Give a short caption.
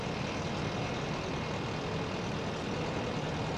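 Heavy truck engine idling with a steady rumble.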